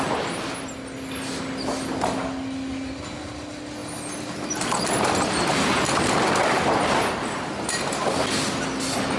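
Sawmill lumber-handling machinery running: chain conveyors carrying freshly sawn boards, with boards clattering and knocking over a steady mechanical hum. It gets louder about halfway through.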